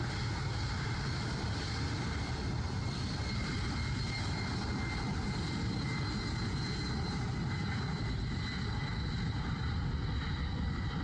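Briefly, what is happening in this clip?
Boeing 767-300ER freighter's twin jet engines at takeoff thrust during the takeoff roll: a loud, steady rumble with a high whine that slowly falls in pitch as the jet speeds away.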